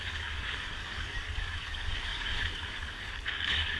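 Skis hissing and scraping over groomed snow through turns, with wind buffeting the action camera's microphone as a low rumble; the scraping swells sharply near the end.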